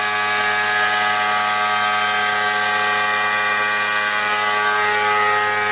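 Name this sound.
CNC router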